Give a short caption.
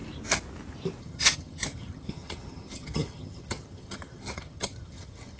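Small hand trowel digging and scraping in loose garden soil, giving irregular sharp scrapes and clicks as a planting hole is dug.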